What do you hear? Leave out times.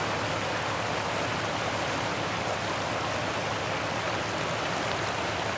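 River water running steadily over a shallow, broken riffle, an even rushing noise.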